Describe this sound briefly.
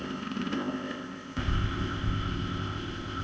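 Polaris Sportsman XP 1000 ATV's twin-cylinder engine under way, its pitch rising and falling with the throttle.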